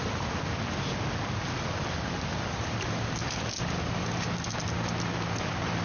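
A wet cast net being handled on grass as fish are picked out of it: scattered sharp clicks and rustles, coming in quick clusters after about two and a half seconds in. A low steady hum sets in and grows about three and a half seconds in.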